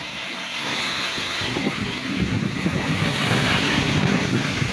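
Sea waves breaking and washing in over shore rocks, a surge swelling about three seconds in, with wind buffeting the microphone.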